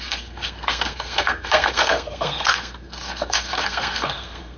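Thin clear plastic of water bottles and a salad container crinkling and clicking in irregular small cracks as a paintbrush is pushed into it and a hand holds it steady.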